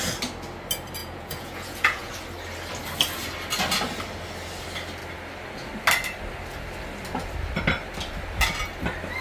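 Cutlery and plates clinking as food is served out: a dozen or so light, irregular clinks and taps.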